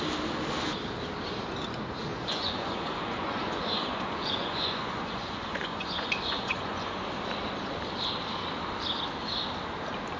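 Small birds chirping on and off in short high calls over a steady hiss, with a few faint sharp crackles from the wood fire under the heating saj pan.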